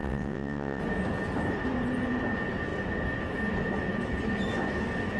berlin südkreuz, elevators and escalators - escalator 1st floor
recorded some transportation devices while waiting for a train arrival.